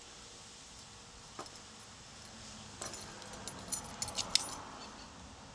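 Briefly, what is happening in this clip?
Small metal clicks and light jingling of a key and a glove box lock cylinder being handled and worked.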